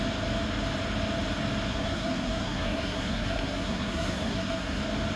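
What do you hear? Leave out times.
Steady machine hum: a constant mid-pitched whine over an even low drone.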